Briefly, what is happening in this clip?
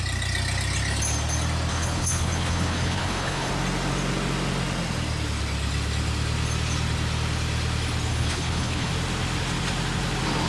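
Ford 9N tractor's four-cylinder flathead engine running at low speed as the tractor backs slowly.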